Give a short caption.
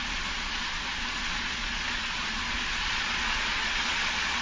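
Ammonium dichromate volcano burning.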